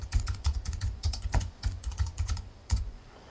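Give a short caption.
Typing on a computer keyboard: a quick, uneven run of key clicks and soft key-bottoming thuds.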